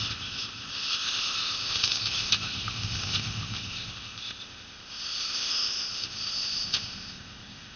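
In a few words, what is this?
buggy engine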